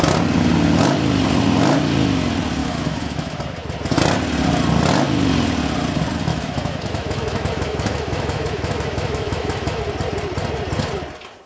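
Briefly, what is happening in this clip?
Harley-Davidson Sportster air-cooled V-twin running through a one-off exhaust: a steady idle.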